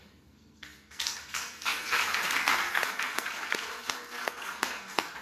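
An audience applauding. It starts about a second in, is loudest a second or two later, then fades away.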